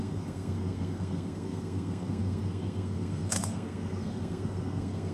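Samsung Galaxy S5 screenshot shutter sound, a single short click about three and a half seconds in, as a screenshot is captured by palm swipe. Under it runs a steady low background hum.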